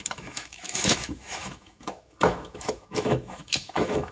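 Handling noises while working under a car's frame: scattered rustling and light knocks, with one sharp knock about two and a half seconds in.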